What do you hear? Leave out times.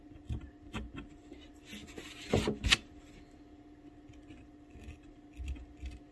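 X-Acto knife blade scraping and scratching watercolor paper to lift out small highlights: faint, irregular ticks and short scratches, with a few longer scrapes. A low steady hum runs underneath.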